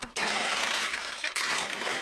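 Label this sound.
pestle and mortar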